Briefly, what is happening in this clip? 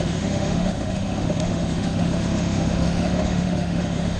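Dirt bike engine running at a fairly steady throttle under the rider, heard close up from a camera mounted on the bike, with the clatter of the bike over a rough trail.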